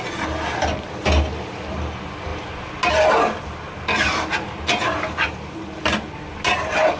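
Metal spatula scraping and knocking against a kadhai as goat tripe (ojhri) is stirred and turned while it fries. The strokes come irregularly, about one every half second to a second, over a low frying sizzle.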